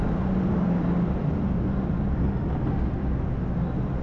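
Steady vehicle running noise: a continuous low hum under a wide, even rushing noise, with no distinct events.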